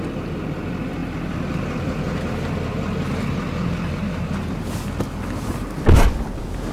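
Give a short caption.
Truck engine idling steadily.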